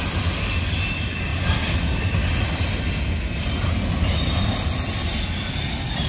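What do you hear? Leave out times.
Union Pacific double-stack intermodal freight train's cars rolling steadily past, steel wheels on the rails giving a continuous low rumble with thin, high wheel-squeal tones above it.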